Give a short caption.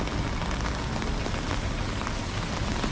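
Heavy rain falling, a dense steady patter of drops.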